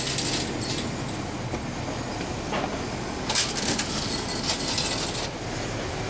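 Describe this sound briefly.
Cabin sound aboard a 2012 NABI 416.15 transit bus: its Cummins ISL9 diesel engine running with a steady low drone.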